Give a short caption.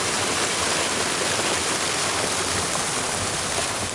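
Sea surf surging and churning white foam over rocks below, a steady loud rushing wash, with wind buffeting the microphone.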